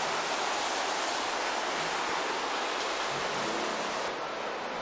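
Steady, loud rush of the Merced River's whitewater pouring over granite at the brink of Nevada Fall.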